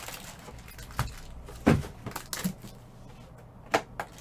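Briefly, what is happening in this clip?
Foil wrappers of Prizm trading card packs crinkling and tearing as they are handled, in a string of irregular sharp rustles, some louder than others.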